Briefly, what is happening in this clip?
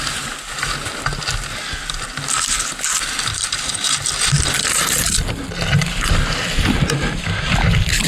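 Footsteps scrambling up a steep slope of loose rock and scrub: irregular crunching of stones underfoot and twigs scraping against the body-worn camera.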